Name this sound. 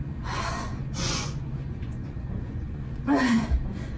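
breathing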